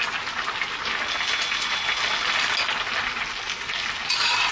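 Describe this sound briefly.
A pot of soup simmering and bubbling on a gas burner while a metal spoon stirs it.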